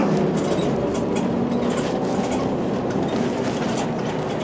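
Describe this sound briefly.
Inside a Mercedes-Benz Citaro G C2 NGT articulated natural-gas bus on the move: the engine runs under steady road and cabin noise.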